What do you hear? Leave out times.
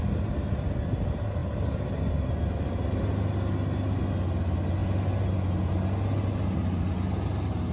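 Diesel engine of heavy construction machinery running steadily, its engine speed shifting at times.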